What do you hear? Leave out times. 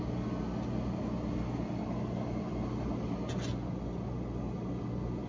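Steady hum of a countertop air fryer's fan running.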